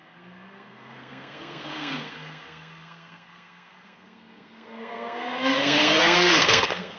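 Heavily modified BMW 335i Touring with a big single turbo on its straight-six, accelerating hard past. A shorter rev rises and falls about two seconds in. Then the engine note climbs to a very loud peak and cuts off abruptly near the end.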